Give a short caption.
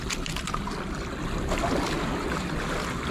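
Water washing against shoreline rocks, with many short clicks and rustles as a flounder is handled over a mesh keeper bag.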